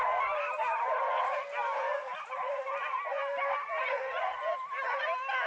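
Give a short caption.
A pack of beagles baying together, many voices overlapping without a break: the pack giving tongue as it runs a rabbit's scent trail.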